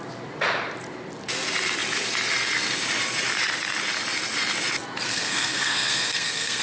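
Electric gravity-fed grinder's motor grinding coarse pink salt over salmon, a continuous mechanical grinding. After a brief break about four and a half seconds in, a second run of grinding, pepper this time.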